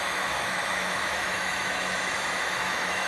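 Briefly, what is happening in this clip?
Handheld electric heat gun blowing hot air steadily with a fan whine, aimed at a sticker label to soften its adhesive for peeling.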